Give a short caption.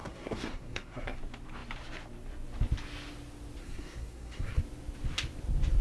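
A person moving about a small room: scattered taps, knocks and rustles over a low rumble.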